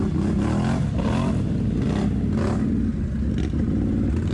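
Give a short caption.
ATV engine running close by, revving up and down again and again as it pushes through mud.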